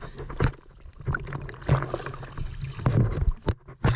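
Shallow river water splashing and sloshing close to the microphone, with several sharp knocks scattered through it.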